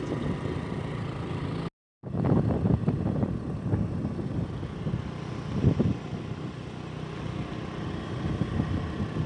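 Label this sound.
vehicle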